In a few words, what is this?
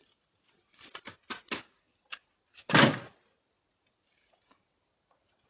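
knocking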